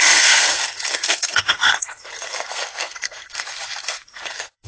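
Crushed dry instant noodles and crushed corn-snack crumbs poured from crinkly plastic packets onto a ceramic plate: a short rush of falling crumbs at the start, then scattered light crackles of the packet.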